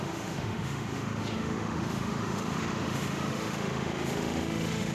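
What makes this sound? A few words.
vehicle engine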